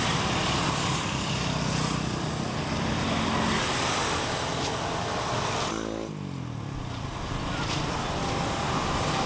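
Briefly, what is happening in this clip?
Busy road traffic.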